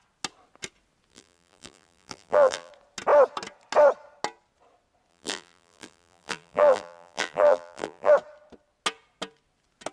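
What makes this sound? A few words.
dog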